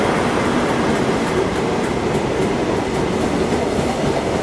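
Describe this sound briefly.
High Speed Train test train, a pair of Class 43 diesel power cars with yellow measurement coaches, passing slowly through the station.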